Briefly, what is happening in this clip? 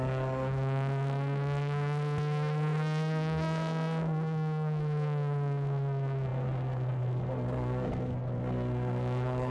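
Four-cylinder engine of a front-wheel-drive enduro race car, heard from inside the cabin, running hard and loud on the oval.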